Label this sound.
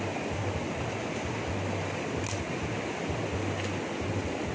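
ambient noise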